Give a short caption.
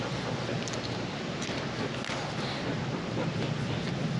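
Small handling sounds of weatherproofing tape being cut and pulled off a coax connector at a plastic antenna box. There are a few sharp clicks.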